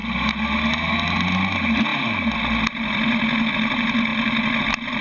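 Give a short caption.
Honda sportbike engine running at low speed and idle, heard from a camera mounted on the bike, with a steady drone and a few brief rises and falls in revs.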